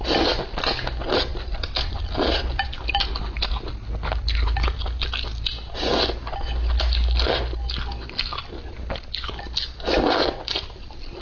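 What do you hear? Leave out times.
Close-miked eating: sweet potato glass noodles being slurped and chewed, with many irregular wet smacks and clicks of the mouth.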